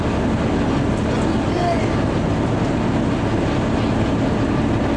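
Steady drone of a Moskva-class river passenger boat's diesel engine, heard on board while the boat is under way, with faint voices in the background.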